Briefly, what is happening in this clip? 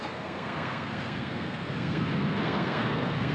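Jet engine noise from a Boeing 787-8 Dreamliner's Rolls-Royce Trent 1000 engines as the airliner rolls out on the runway just after touchdown.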